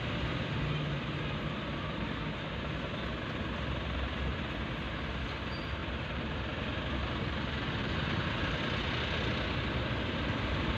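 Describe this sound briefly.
Steady traffic noise of slow, congested city traffic heard from inside a car.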